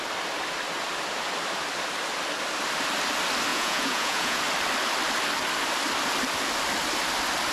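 Small mountain waterfall cascading over stepped rock slabs: a steady rush of falling water that grows a little louder about two and a half seconds in.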